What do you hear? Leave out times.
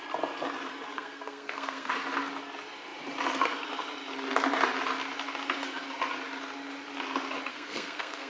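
Slow juicer running steadily with a low motor hum.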